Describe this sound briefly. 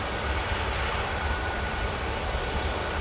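Claas Lexion 8700 combine harvester running steadily at work, threshing rice and unloading grain through its auger. It makes a constant low rumble with a steady high whine over it.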